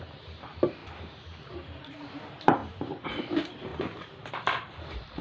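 Swallowing water from a drinking glass, then a sharp clink about two and a half seconds in as the glass is set down on the table, followed by a few short mouth and breath sounds.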